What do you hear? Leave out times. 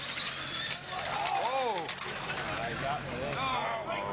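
1/10-scale electric RC drag car launching off the line.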